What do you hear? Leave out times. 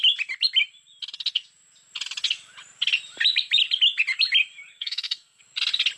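Stripe-throated bulbul singing.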